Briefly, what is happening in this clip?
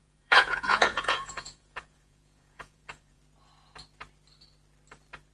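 Tableware and packaging being handled on a table.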